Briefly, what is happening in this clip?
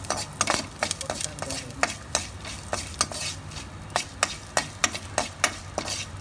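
Curry leaves, dry red chillies and cumin seeds frying in hot oil, crackling and popping while a spatula stirs them around the pan.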